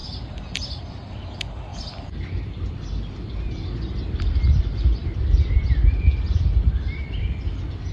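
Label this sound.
birds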